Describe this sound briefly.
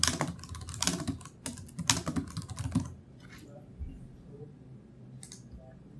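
Typing on a computer keyboard.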